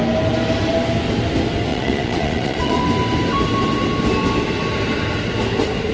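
JR 205-series electric commuter train accelerating away, its IGBT-VVVF inverter giving off steady whining tones that step up in pitch about three seconds in, over the rumble of the wheels on the rails.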